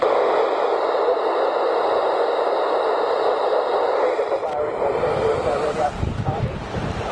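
Steady hiss of an open FM receiver on 439.000 MHz coming through a 70 cm transceiver's small speaker. It starts abruptly just after the start and cuts off with a click about halfway through. After that comes rough wind and surf noise.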